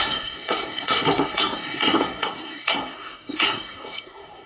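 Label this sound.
stirring spoon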